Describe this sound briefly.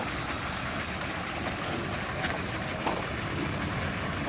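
Steady rushing of water from a pond aerator spraying at the surface.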